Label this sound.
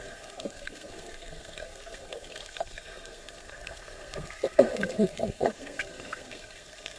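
underwater water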